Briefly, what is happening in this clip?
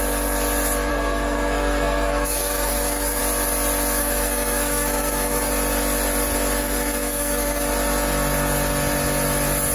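Spray-painting rig at work: a steady motor hum from the spray gun's air supply under the hiss of the gun spraying etch primer.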